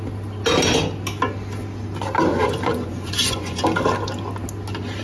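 Ladle stirring thin beef paya curry in a large stockpot: irregular scrapes and knocks against the pot's sides and bottom, the loudest about half a second in.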